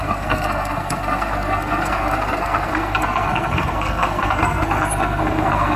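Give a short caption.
Small crawler bulldozer's diesel engine running under load while it pushes dirt and rubble, with the clatter of its steel tracks. It grows louder as the dozer comes closer.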